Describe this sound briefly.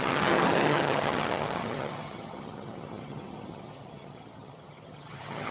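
Sea surf breaking and washing up a sandy beach.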